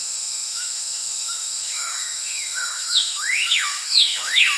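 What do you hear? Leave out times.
Birds calling with repeated short falling whistles over a steady, high-pitched insect drone.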